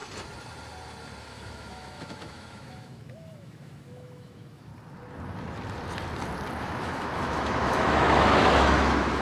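A car driving up, its engine and tyre noise growing steadily louder from about five seconds in, loudest near the end.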